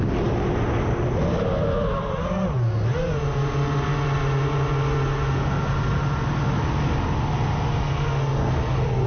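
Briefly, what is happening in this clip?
FPV quadcopter's motors and propellers running loudly, heard from the onboard GoPro, the pitch swooping up and down with throttle changes between steadier stretches.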